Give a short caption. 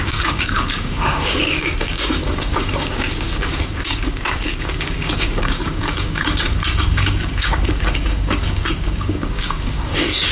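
Close-miked chewing and crunching of fried food.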